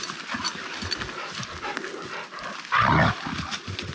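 Footsteps on dry grass and leaves, with one short, loud bark from a dog about three seconds in.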